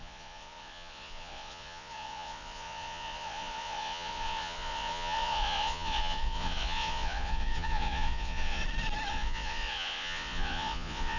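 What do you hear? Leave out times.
Electric RC crawler truck (Traxxas TRX-4 with a HobbyWing XeRun sensored brushless motor) whining as it drives over grass and mud, the pitch rising and falling with the throttle.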